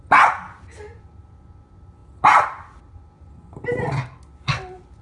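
Dog barking: two loud, sharp single barks about two seconds apart.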